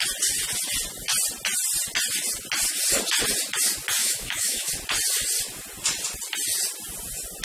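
Chalk writing on a blackboard: faint, irregular taps and scratches as the letters are written.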